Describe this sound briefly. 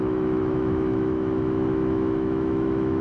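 Honda motorcycle's carbureted engine running at a steady cruise during its break-in period, with the carburetor's intake noise and wind rushing on the microphone.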